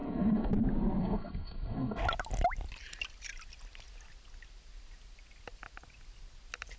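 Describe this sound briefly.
Dog splashing and pawing in the shallow water of a paddling pool.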